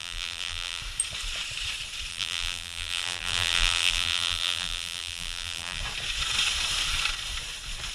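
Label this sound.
skis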